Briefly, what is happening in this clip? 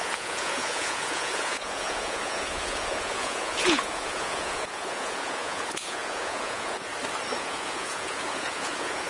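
Steady rush of a rocky forest stream.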